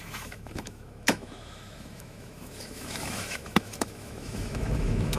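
A car engine running at idle, with a few sharp clicks and knocks of someone climbing into the car and handling the door. About four and a half seconds in, the low rumble grows louder as the sound comes from inside the cabin.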